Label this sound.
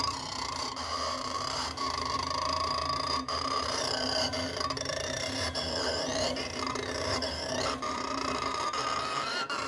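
bowed objects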